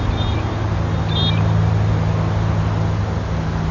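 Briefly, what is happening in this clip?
A steady low engine hum of even pitch.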